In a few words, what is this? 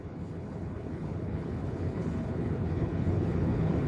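rifle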